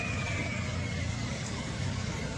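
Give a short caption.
A steady low engine-like rumble, as of distant road traffic, with faint scattered ticks over it.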